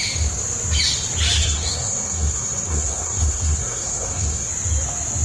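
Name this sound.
insects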